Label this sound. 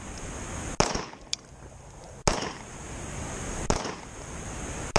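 pistol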